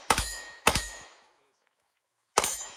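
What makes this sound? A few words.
pistol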